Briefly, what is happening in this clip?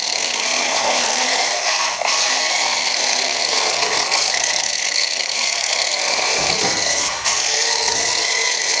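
Small electric motor and gears of a Nikko radio-controlled Nissan Skyline toy car, whining steadily as the car drives across a tile floor. The pitch of the whine rises and falls as the throttle changes.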